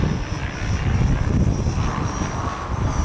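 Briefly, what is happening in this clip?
Align T-Rex 600 radio-controlled helicopter flying at a distance, with faint steady high tones over gusty wind rumble on the microphone.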